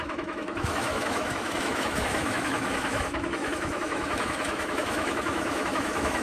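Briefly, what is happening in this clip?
Wood lathe running while a hand-held turning tool cuts a spinning coconut palm log: a steady scraping hiss of shavings over the hum of the lathe's motor. The scraping dips briefly a few times.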